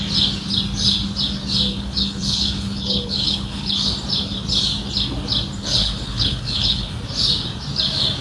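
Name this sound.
bird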